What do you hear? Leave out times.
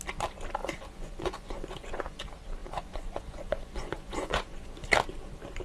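Close-miked eating of jjolmyeon, chewy spicy Korean wheat noodles: wet chewing and mouth clicks throughout.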